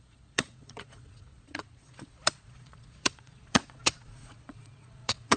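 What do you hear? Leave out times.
Machete blade chopping into mature coconuts, husk and shell.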